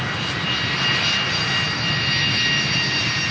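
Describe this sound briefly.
Jet airliner passing.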